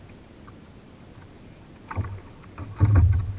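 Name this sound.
kayak hull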